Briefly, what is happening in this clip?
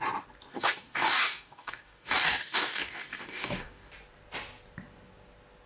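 A Panini sticker packet's wrapper crinkling and being torn open by hand, with the stickers inside shuffled: a string of irregular crackles and rips.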